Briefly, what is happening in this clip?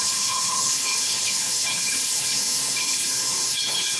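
A small diesel switcher locomotive running with a steady low engine throb.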